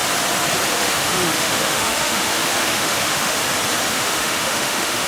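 Bellagio fountain's water jets spraying and the water falling back into the lake, heard as a steady rushing hiss.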